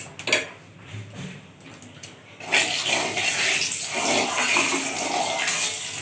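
Hot mustard oil in a steel kadai starts sizzling about two and a half seconds in, as a steady hiss, while a spatula stirs it. Before that there are a few light clicks.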